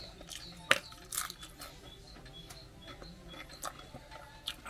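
Small clicks and crunches of someone eating, with one sharp click about a second in, over a faint low hum.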